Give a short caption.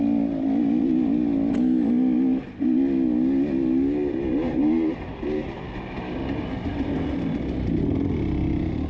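Off-road dirt bike engine revving up and down as the rider works the throttle over the trail, its pitch rising and falling over and over, with short let-offs several times.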